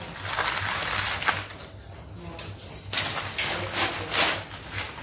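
Scissors cutting through a plastic courier mailer bag, then the crinkling and rustling of the plastic as the bag is pulled open, with a few sharp crackles from about halfway on.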